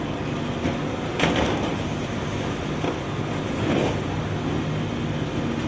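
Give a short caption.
Diesel engines of tracked hydraulic demolition excavators running steadily. Scattered cracks and crashes of breaking building debris come through at irregular times.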